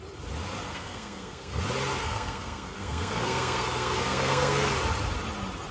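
Chevrolet Impala's V6 engine revved up and back three times, the last rev held for about two seconds before it drops. It runs smoothly, with no sign of trouble despite having sat a long time.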